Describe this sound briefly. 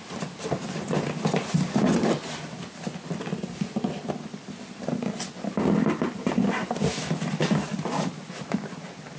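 Paper rustling and creasing in irregular bursts as a printed paper cut-out is folded into a miniature microwave by hand, with fingers pressing and sliding against a cardboard box surface.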